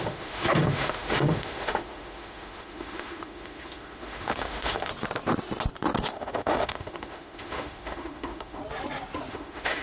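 Irregular clunks and rustling from handling in a boat's cramped bilge, in two clusters: one about half a second in and a longer run of knocks from about four to six and a half seconds in. No engine is running.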